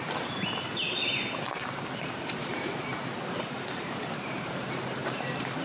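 Rainforest ambience: a steady background hiss with footsteps on the forest floor, the loudest step just under two seconds in, and a brief high animal call about a second in.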